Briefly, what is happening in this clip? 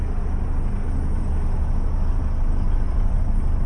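Mercedes Actros 2551's 510 hp diesel engine idling steadily, heard from inside the cab, with a few short sharp clicks now and then.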